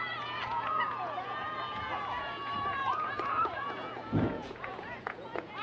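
Soccer players shouting and calling to one another across the field, several voices overlapping, with one long held call in the first few seconds. A single dull low thump comes about four and a half seconds in.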